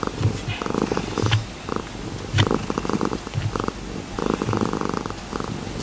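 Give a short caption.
A black cat purring steadily, the purr pulsing in a regular rhythm with its breaths; contented, happy purring.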